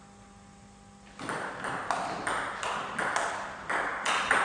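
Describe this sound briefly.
Table tennis ball clicking off bats and the table at irregular intervals.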